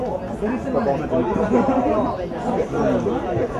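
Indistinct chatter of several people talking at once, no words standing out.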